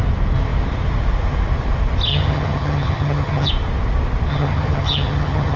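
A bird's short downward chirp, repeated evenly about every second and a half, over a steady low outdoor rumble.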